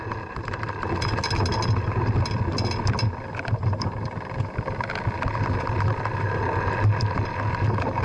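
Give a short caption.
Mountain bike ridden over a rough dirt trail, heard from a bike-mounted camera.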